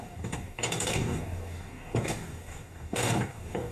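Wooden stick beating and stirring thick finger-millet dhindo in a metal karahi: several irregular knocking, scraping strokes, the loudest about three seconds in.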